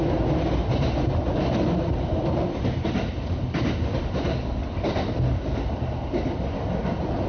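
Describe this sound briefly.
Chuo-Sobu Line local commuter train running along the line, heard from inside the car: a continuous rolling rumble with repeated wheel clicks over rail joints.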